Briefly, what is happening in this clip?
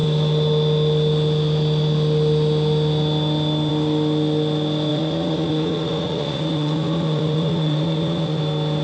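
Twin-shaft continuous paddle mixer running.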